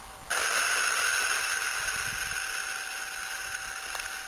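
Brushless electric motor of an RC model Cessna, throttled up suddenly about half a second in. It holds a steady high whine for the takeoff run.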